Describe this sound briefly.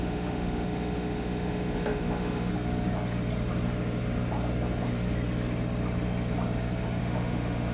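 Steady electrical hum of aquarium equipment such as a pump or filter, made up of several low tones with faint scattered ticks.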